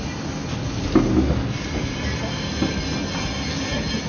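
Diner room noise: a steady low rumble with a brief murmur of voices about a second in.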